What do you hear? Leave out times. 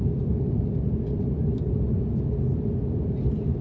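Steady low drone inside an Airbus A330-300 airliner's cabin in flight: engine and airflow noise heard through the fuselage.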